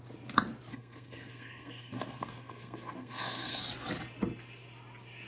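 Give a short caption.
Cardboard shipping box being opened by hand: flaps scraping and rubbing.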